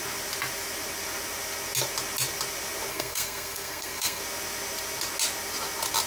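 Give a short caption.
Stepper motor of a four-jaw rotary axis whining steadily at 55 RPM.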